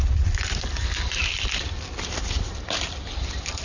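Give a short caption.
Dracaena leaves being peeled down off the trunk by hand: a string of short crackling, tearing snaps of leaf breaking away, irregular and uneven in loudness, over a low rumble.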